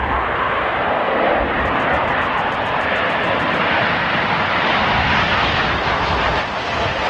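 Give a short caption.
Boeing 777-200ER airliner on final approach.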